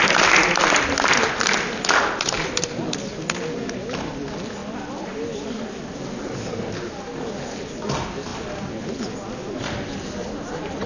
R4 00381 FR Applause
Applause recorded in a medium sized theatre hall located in Nanterre (suburb of Paris, France). At the end of the file, applause stop and people start to leave the hall while chatting.
Recorded in December 2022 with a Centrance MixerFace R4R and PivoMic PM1 in AB position.
Fade in/out applied in Audacity.
indoor, hall, clap, auditorium, cheer, hand-clapping, atmosphere, ambience, people, field-recording, hands, Nanterre, wide, show, cheering, crowd, theatre, audience, medium-sized-room, large, claps, enthusiastic, voices, applause, applauding, concert, France, applaud, clapping